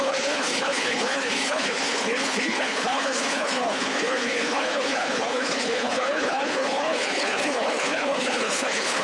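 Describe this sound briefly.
A field of USAC midget race cars at racing speed on a dirt oval, many engines running at high revs at once, their pitches wavering up and down as the cars throttle through the turns and pass by.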